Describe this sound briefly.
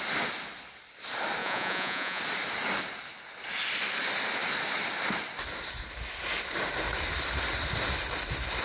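Dry fallen leaves rustling and crackling as they are scooped up by hand and gathered into an armful, in repeated swells.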